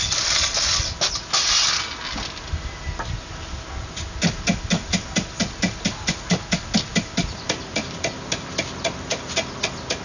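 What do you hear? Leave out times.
Roasted peanuts rattling as they are poured from a metal tray into a mortar.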